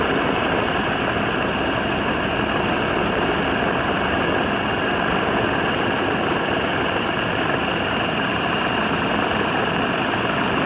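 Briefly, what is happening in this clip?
Helicopter turbine and rotor noise, a loud, steady drone heard from aboard the helicopter in flight.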